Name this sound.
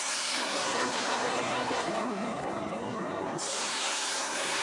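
jet aircraft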